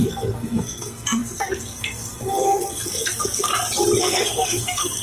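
A breaded catfish fillet frying in a pot of hot oil, sizzling.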